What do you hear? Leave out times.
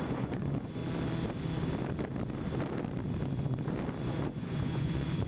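Small camera aircraft's electric motors and propellers running steadily in flight, a constant low hum with a thin high whine over it.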